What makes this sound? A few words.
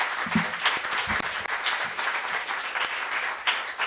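audience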